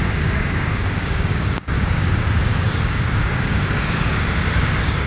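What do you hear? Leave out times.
Distant jet airliner engines swelling louder to a peak and easing off again as the plane comes in to land, over a steady bed of road traffic with a few short horn toots.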